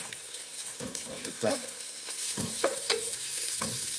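Diced bacon sizzling as it renders its fat in a pot on the stove, with a few sharp clicks of a utensil stirring against the pot.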